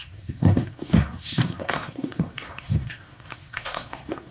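Scattered light clicks and soft knocks of handling while eating, with a couple of short low thuds about a second in and near three seconds.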